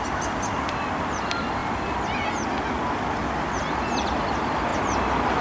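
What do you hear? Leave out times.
Waterside bird calls.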